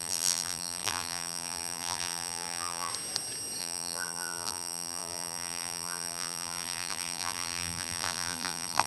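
Garden ambience: a steady high-pitched insect drone with a few short bird chirps, and light scattered clicks and steps from someone walking.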